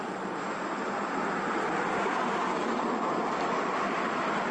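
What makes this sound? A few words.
ambient noise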